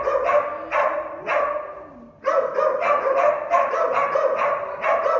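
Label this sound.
dog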